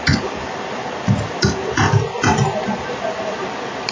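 Computer keyboard keys tapped irregularly, typing a password, followed by two sharp clicks in quick succession near the end.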